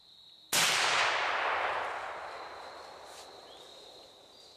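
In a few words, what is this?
gunshot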